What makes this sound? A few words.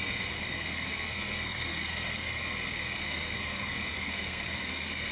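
light aircraft engine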